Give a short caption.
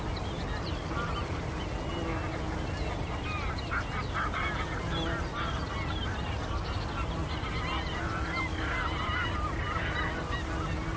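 A flock of geese honking and calling.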